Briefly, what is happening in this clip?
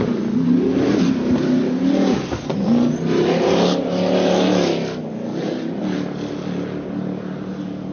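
Cigarette 42 speedboat's engines running at speed.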